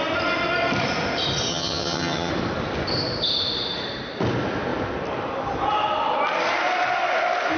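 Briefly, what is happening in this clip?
Basketball play in an echoing gym hall: a few sharp bounces of the ball on the wooden floor, and sneakers squeaking in short high chirps as players cut and stop, with players' shouts.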